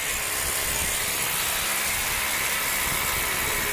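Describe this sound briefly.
Electric hammer drill running steadily while boring anchor holes into the concrete roof slab for the structure's fasteners.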